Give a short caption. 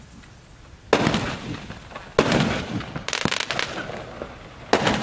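500-gram consumer fireworks cake firing shot after shot.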